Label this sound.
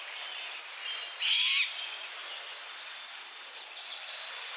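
owl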